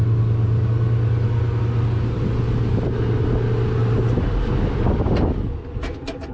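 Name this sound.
tractor engine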